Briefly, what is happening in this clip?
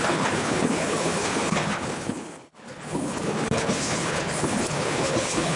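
Foliant Pollux 760 SF film laminating machine running: a steady, dense mechanical hiss and rattle from its rollers and sheet feeder, with faint ticking.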